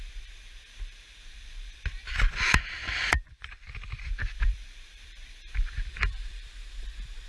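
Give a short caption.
Waterfall rushing steadily in the background, under wind and handling noise on the camera's microphone.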